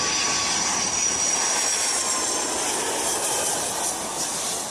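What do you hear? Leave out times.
Jet airliner engines passing low overhead on landing approach.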